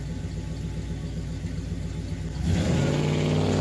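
Classic Chevrolet pickup's engine idling with a steady pulsing exhaust note, then, a little under three seconds in, revving up louder as the truck pulls away.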